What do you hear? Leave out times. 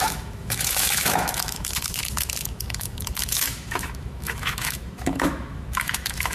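Plastic and cardboard packaging handled and unpacked: scattered sharp clicks and taps.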